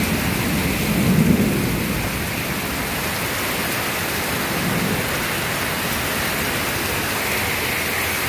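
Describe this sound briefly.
Heavy rain pouring down on concrete, lawn and a porch roof, a steady dense hiss.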